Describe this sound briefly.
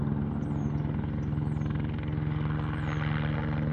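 Eurocopter AS350 helicopter's single turboshaft engine and rotors running as it makes low passes on a crop-spraying run.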